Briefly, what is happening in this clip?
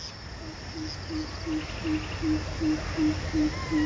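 Bush ambience fading in.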